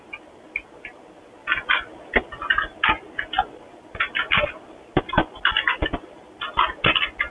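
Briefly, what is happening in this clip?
Computer keyboard typing in quick irregular bursts of faint clicks, with short pauses between the bursts.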